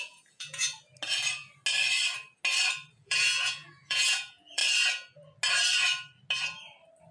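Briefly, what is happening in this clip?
Metal spatula scraping cooked pumpkin leaves out of a pan into a steel mixer-grinder jar: about ten short scrapes in quick succession.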